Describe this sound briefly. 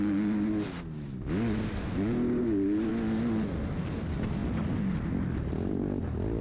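MX2 motocross bike engine heard from the rider's helmet, revving up and down over and over as the throttle opens and closes through the lap, with a few short drops where the throttle is shut.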